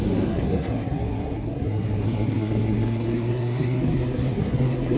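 Ducati Scrambler's 803 cc air-cooled L-twin engine running at a steady cruising speed, with a slight easing about a second in, under a constant rush of wind and road noise.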